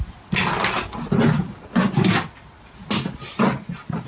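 Footsteps and a series of uneven knocks and clatters, about half a dozen over a few seconds, as someone walks into a small room.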